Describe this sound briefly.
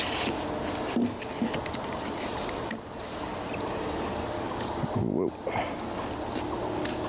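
A few light knocks of a wooden rafter being shifted into place on a shed's timber roof frame.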